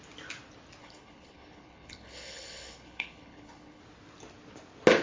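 Close-miked eating of a mussel by hand: faint clicks and a soft breathy slurp about two seconds in, then a short, sharp, loud mouth-and-nose sound just before the end.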